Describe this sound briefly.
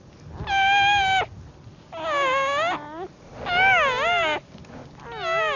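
A newborn puppy crying.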